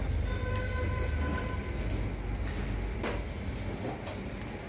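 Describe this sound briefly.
Beaten eggs sizzling in a frying pan while a slotted metal spatula clinks and scrapes against the pan.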